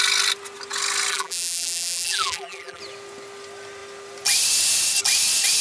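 Mitre saw cutting dowel to length: the motor runs and winds down about a third of the way in, then whines back up about two-thirds in, stops briefly, restarts and cuts off sharply just before the end.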